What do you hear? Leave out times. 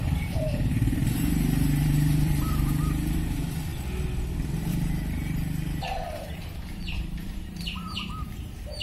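Birds calling.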